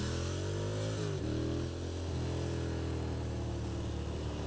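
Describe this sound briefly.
Ducati Monster 620's air-cooled L-twin engine accelerating.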